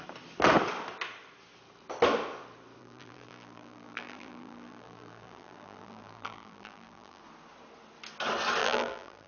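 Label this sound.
closet door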